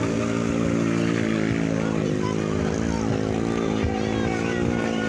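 Automatic scooter engine running steadily under throttle as the scooter spins circles on asphalt.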